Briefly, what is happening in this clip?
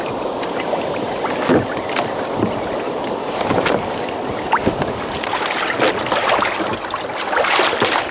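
Choppy sea slapping and splashing against a Hobie Adventure Island kayak's hull in irregular bursts, over a steady rush of water.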